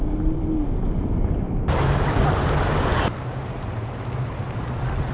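Wind rushing over the microphone together with a steady low engine hum, broken by abrupt cuts: a louder rush comes in about two seconds in and drops back a second and a half later.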